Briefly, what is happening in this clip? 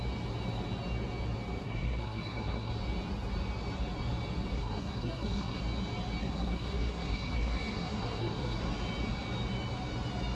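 Antonov An-124's four Progress D-18T turbofan engines running at taxi power: a steady low rumble under a high fan whine of several tones.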